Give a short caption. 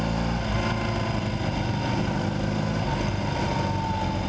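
Onboard sound of a classic BMW racing motorcycle's engine running steadily at an easy pace, its note wavering gently up and down.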